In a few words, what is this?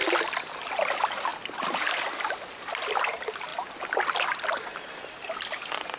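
water splashing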